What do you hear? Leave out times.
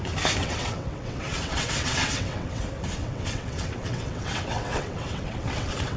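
Thin paper rustling and crinkling in irregular short bursts as sheets are handled, pressed down by hand onto a gel printing plate and peeled back off.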